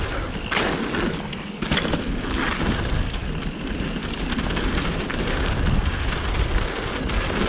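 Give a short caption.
Mountain bike riding fast down a dirt and loose-rock singletrack: tyres rolling over the rough trail, the bike rattling over bumps, and wind buffeting the camera microphone.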